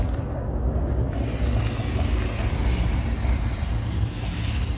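A marker cap pulled off with a short click, then the marker tip scratching over the MDF board for a few seconds, all over a steady low rumble.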